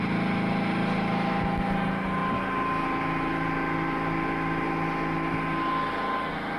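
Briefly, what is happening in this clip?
Electric motor test bench, a PMSM drive motor coupled to a brake, running with a steady electrical hum made of several held tones.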